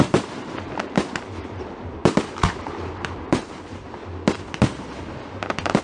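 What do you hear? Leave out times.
Fireworks display.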